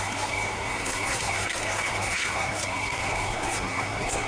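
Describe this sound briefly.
Silicone spatula smearing softened butter around the inside of a glass bowl: soft rubbing and scraping with scattered small sticky clicks, over a faint steady hum.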